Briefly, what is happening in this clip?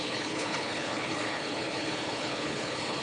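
Farm machine's engine running steadily, heard from inside its cab as an even drone with a faint hum.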